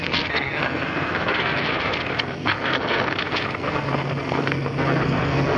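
Wind buffeting the microphone aboard a high-speed passenger ferry under way, over the steady drone of its engines; a low hum stands out for a couple of seconds near the end.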